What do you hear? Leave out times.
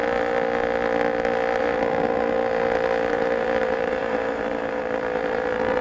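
Kawasaki Ninja 250R parallel-twin with a straight-pipe exhaust, under way.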